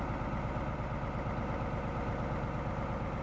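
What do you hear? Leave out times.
International DV550 9.0-litre V8 diesel engine of a 1986 International S1700 truck idling steadily.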